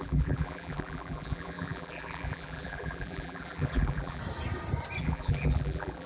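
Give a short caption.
Domestic pigeons cooing in a loft, low muffled coos swelling a few times, with faint higher chirps in between.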